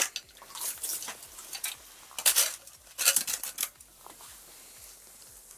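Irregular clicks and clatter of fishing gear being handled, including an aluminium pole and its bracket being moved and adjusted. About five short rattles, the loudest two near the middle.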